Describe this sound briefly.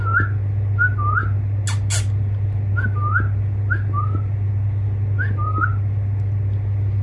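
Eight-week-old budgerigar giving soft, short two-note chirps, about six of them spaced out, each a quick whistle hooking upward.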